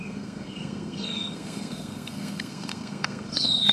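A bird calls twice with a short whistle that drops in pitch and then holds, about a second in and again near the end, with a few fainter chirps in between. A faint steady background hum runs underneath.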